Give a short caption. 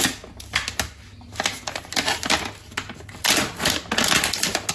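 Chocolate pouch being torn open and crinkled in the hands, with a run of rustling and tearing strokes.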